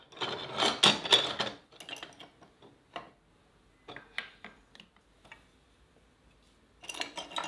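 Small hard objects and tools clattering and clicking as they are handled and set down on a workbench: a busy spell of clatter lasting about two seconds shortly after the start, scattered single clicks, then another short burst of clatter near the end.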